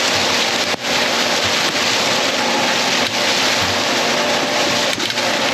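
John Deere 4830 self-propelled sprayer driving through standing corn, heard from low on its Y-drop boom: a loud, even rushing of corn leaves brushing past over a steady engine hum, with a few sharp ticks.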